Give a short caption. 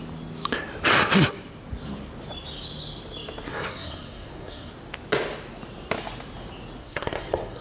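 Hands working over an engine's valve cover, unscrewing the plastic oil filler cap: scattered clicks and knocks.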